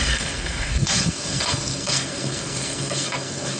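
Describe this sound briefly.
Chicken fried rice sizzling on a hot flat-top griddle while two metal spatulas scrape, chop and toss it across the steel surface, with frequent clicks and scrapes over a steady sizzle.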